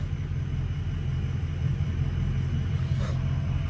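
2020 Dodge Challenger Scat Pack's 392 HEMI V8 running at a steady cruise, a steady low rumble with no revving.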